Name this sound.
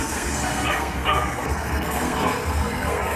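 dog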